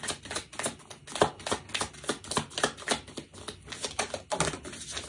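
A tarot deck being shuffled by hand: an irregular run of soft card clicks and flicks, several a second, as the cards slide and tap against each other.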